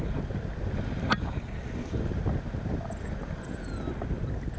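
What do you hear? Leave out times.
Airflow buffeting an action camera's microphone in paraglider flight, a steady loud rumble with gusty swells.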